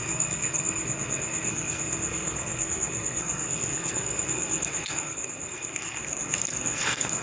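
A cricket trilling steadily in a high, even, fast-pulsed chirr. About four and a half seconds in there is a single sharp click, and a few faint scratchy rustles follow near the end.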